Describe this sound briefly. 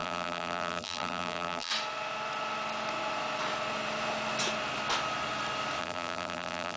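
Rollback tow truck running steadily while its tilted bed lets a car down, a humming drone that shifts pitch a few times.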